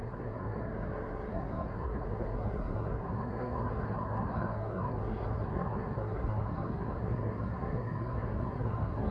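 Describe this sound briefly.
Steady industrial din from the Zug Island steel works: a constant low hum and a thin steady high tone under a broad rumble.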